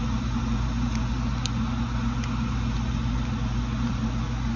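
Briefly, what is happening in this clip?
Steady low hum.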